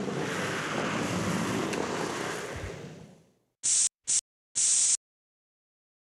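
A broad rushing noise that fades out over about three and a half seconds, followed by three short hisses of an aerosol spray-paint can, the last one the longest.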